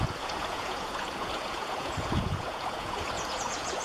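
Shallow stream running over rocks, a steady rush and gurgle of water.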